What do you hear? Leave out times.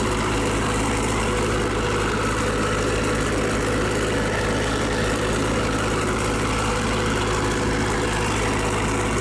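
Farm tractor engine running steadily while the tractor pulls a hay rake, heard close up from the driver's seat.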